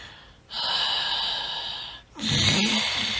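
A person snoring in sleep with slow, heavy breaths through an open mouth. A long breath fades about half a second in, a hissing breath follows, and a breath with a throaty rasp comes near the end.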